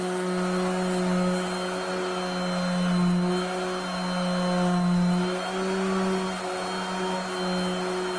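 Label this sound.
orbital sander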